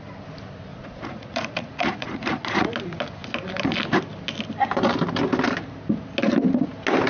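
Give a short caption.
Kitchen knife peeling and cutting a raw cassava root by hand: irregular scraping strokes and sharp little clicks and taps of the blade.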